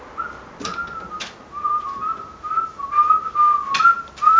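A person whistling a slow, wavering tune, with a few sharp clicks or knocks along the way.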